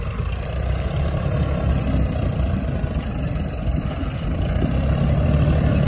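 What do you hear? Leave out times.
VST Zetor 5011 tractor's diesel engine running steadily under load while pulling a tine cultivator through dry soil.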